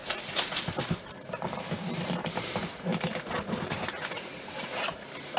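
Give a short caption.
Plastic shrink wrap being torn off a sealed trading-card box and a foil card pack being torn open, both crinkling and crumpling in the hands.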